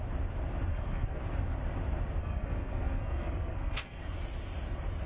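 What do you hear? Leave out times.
Norfolk Southern diesel-electric locomotive idling with a steady low rumble.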